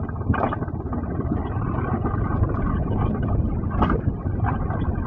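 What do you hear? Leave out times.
Alpine coaster sled running fast down its steel rail track: a continuous rumble of the wheels on the rails, with frequent short clicks and knocks.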